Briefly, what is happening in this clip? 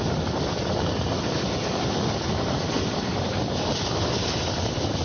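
Passenger train running along the line, heard from on board: a steady, unbroken rumble and rush of noise.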